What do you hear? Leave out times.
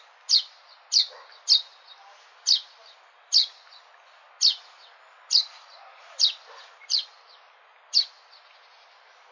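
Sparrow chirping over and over.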